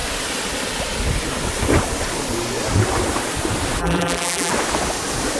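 Small waterfall pouring over a rock ledge into a pool: a steady rush of falling water.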